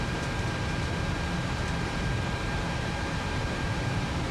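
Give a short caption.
Steady cockpit noise of a jet airliner with its engines running: a low rumble and hiss under a few faint, thin, steady whines.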